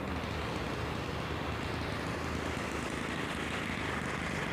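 Engine of a 1:5 scale radio-controlled SAI KZ II model plane throttled back for landing, growing steadily louder as the plane comes in and touches down on the runway.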